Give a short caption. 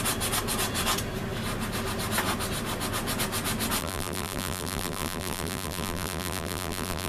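Hand sanding a resin scale-model engine nacelle with a small sanding stick: quick back-and-forth scraping strokes in spells, with short pauses. A few light clicks of the part or tool are heard.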